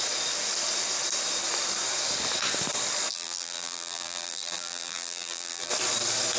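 Garlic cloves frying in hot oil in a kadai: a low steady sizzle with scattered sharp pops of spitting oil, which come more often near the end.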